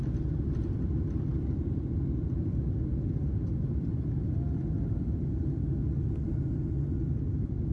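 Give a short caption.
Boeing 777-300ER's GE90 engines at takeoff thrust, heard from inside the cabin behind the wing.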